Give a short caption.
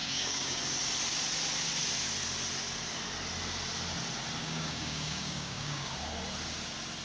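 Pressure washer running: a steady motor hum under the hiss of the water jet spraying a scooter. The spray gets louder and softer as the jet moves.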